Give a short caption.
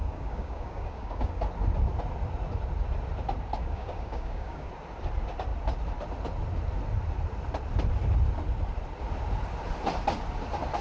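Two-foot narrow-gauge railway carriage running along the track: a steady rumble of wheels on rail, with sharp clicks over the rail joints.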